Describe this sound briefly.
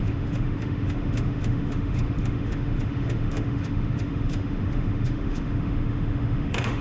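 Hand assembly of a small engine's valve train.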